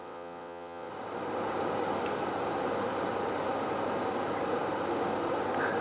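Steady room background noise, a hiss-like rumble that swells about half a second in and then holds level.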